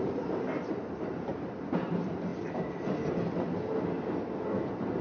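Electric commuter train running through an underground tunnel, heard from inside the front car: a steady rumble of wheels on rail, with a few sharp clicks of the wheels over rail joints about two seconds in and again a second later.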